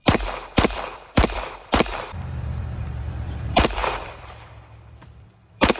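Six single gunshots from a compact machine pistol of the Mac-10/Mac-11/Uzi/Tec-9 kind, fired semi-automatic: four about half a second apart, then two more after longer pauses. Each shot is sharp, with a short echo.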